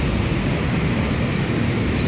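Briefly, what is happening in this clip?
Steady low rumble of motor vehicles and engines, like road traffic, with no single event standing out.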